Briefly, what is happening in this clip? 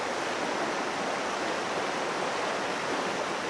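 A river flowing steadily past, an even rush of water with no breaks.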